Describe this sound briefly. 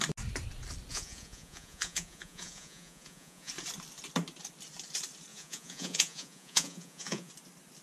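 Stiff plastic lure packaging being worked open by hand: irregular crackles and clicks.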